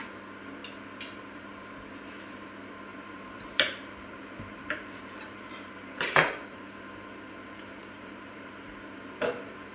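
Kitchen knife and carving fork knocking and clicking on a wooden cutting board while cooked meat is sliced. There are a few scattered sharp knocks, the loudest a double knock about six seconds in, over a steady low hum.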